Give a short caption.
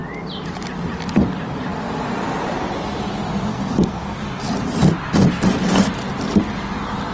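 Aerosol spray-paint can hissing in bursts.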